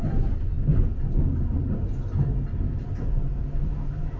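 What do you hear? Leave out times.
Brisbane suburban electric train running between stations, heard inside the carriage: a steady low rumble and hum with a few faint clicks scattered through it.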